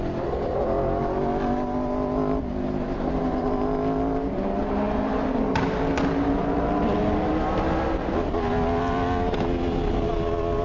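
Aprilia RSV4's V4 engine running under way, loud and steady, its pitch climbing slowly and dropping back several times through the stretch.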